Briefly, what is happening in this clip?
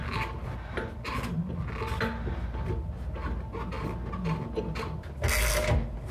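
Porsche alloy wheel being hung on a VW Beetle's rear drum hub and bolted on.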